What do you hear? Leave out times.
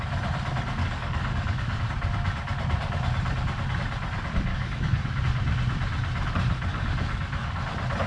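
Lister SR1 single-cylinder diesel engine of a 1979 Smalley 5 mini digger running steadily as the digger works the trench, with a few short clanks.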